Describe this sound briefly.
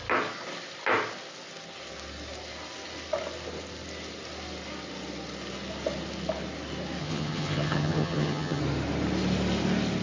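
Sliced sausages frying with onion and garlic in oil in a non-stick pan, stirred with a silicone spatula.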